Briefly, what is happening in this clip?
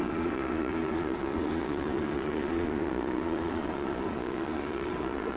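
The four GEnx jet engines of a Boeing 747-8F freighter running steadily, with no rise or fall in level.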